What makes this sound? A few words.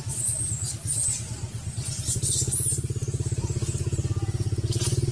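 motorcycle engine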